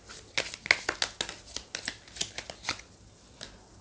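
Tarot cards being handled and dealt from a deck: a faint, quick, irregular run of light papery snaps and flicks, about a dozen in all, heaviest in the first second and a half.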